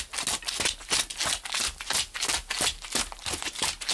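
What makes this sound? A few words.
pigeons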